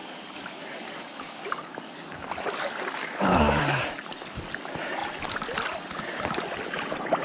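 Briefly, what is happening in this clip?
Steady rushing of river water.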